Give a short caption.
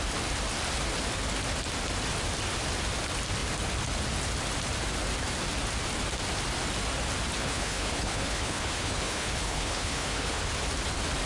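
Steady, dense rainfall, an even hiss of rain on surfaces.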